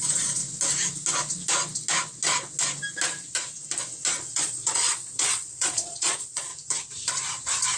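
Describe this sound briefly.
Green garlic frying in oil and butter in a pan, with a steady sizzle throughout.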